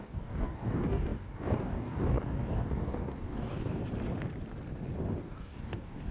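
Heavy wind buffeting a helmet-mounted action camera's microphone on a fast mountain-bike descent, surging as speed changes, with tyre rumble and occasional knocks and rattles from the bike over a gravel trail.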